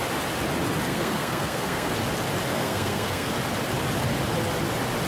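Heavy downpour: a loud, steady hiss of rain pouring onto paving stones and a waterlogged road.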